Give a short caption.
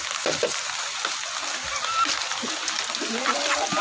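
A flock of chickens clucking and calling as they feed, with scattered sharp clicks.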